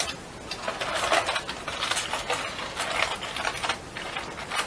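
Aluminium foil crinkling in faint, irregular crackles as hands fold and press it closed into a tight packet.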